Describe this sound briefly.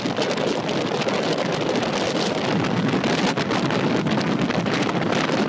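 Steady wind rushing over the microphone of a camera on a 2010 Ducati Multistrada riding at road speed, with the motorcycle's engine and tyre noise under it.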